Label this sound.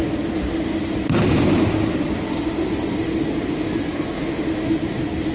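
breakfall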